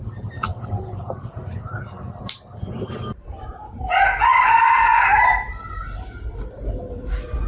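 A rooster crows once, a pitched call about a second and a half long starting about three and a half seconds in. Before it come a few sharp clicks as a DC power plug is pushed into the boombox's power jack.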